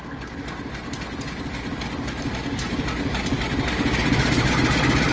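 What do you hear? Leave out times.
Motorised miniature train running along its plastic track: a small motor's whir with a dense rattle of wheels clicking over the rails.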